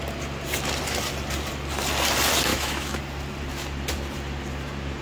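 Brown paper bag crinkling and rustling as an orchid is pulled out of it, loudest about one and a half to two and a half seconds in, over a steady low hum.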